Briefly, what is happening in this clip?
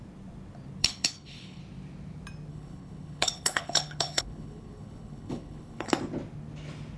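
A spoon clinking and tapping against a glass bowl and a saucepan as cocoa powder is scooped into the pot: irregular clusters of sharp clinks, some with a brief high ring.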